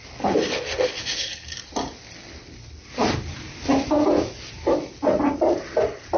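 Brahma bantam chickens clucking: a few soft clucks early on, then a quick run of short clucks in the second half.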